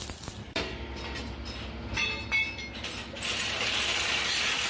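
Steel excavator track-chain parts knocking and clinking: one sharp knock under a second in, then two ringing metal clinks around two seconds in. A steady hiss sets in about three and a half seconds in.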